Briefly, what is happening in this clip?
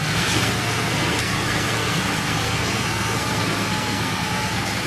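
Vintage Jeep Gladiator pickup's engine idling.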